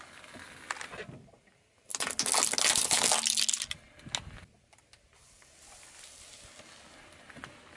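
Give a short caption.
A car tyre rolling over and crushing a row of paper cups.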